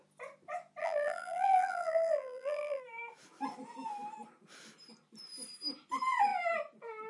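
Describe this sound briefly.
Husky "talking".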